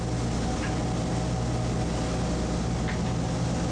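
A large fishing boat's engine running with a steady low hum, over a loud rush of wind and rough water along the hull.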